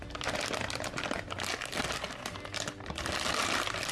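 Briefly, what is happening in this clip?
Thin clear plastic bag crinkling as hands handle it and open it.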